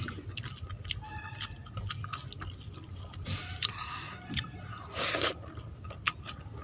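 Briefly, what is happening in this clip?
Fingers squishing and mixing wet, water-soaked rice (panta bhat) on a steel plate, making many small wet clicks and smacks, with close-up chewing mixed in.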